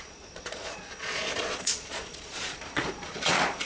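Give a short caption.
Paper envelopes being torn open and handled: a run of crackling rips and rustles.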